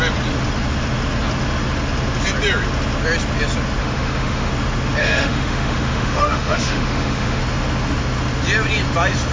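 Semi-truck cab interior at highway speed: the diesel engine and road noise make a steady low drone that does not change.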